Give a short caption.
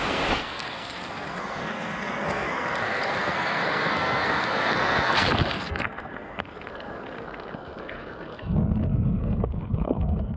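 Surf washing on a beach with wind noise on the microphone, changing abruptly at a few cuts.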